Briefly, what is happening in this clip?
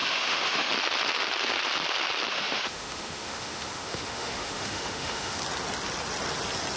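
Heavy rain falling steadily.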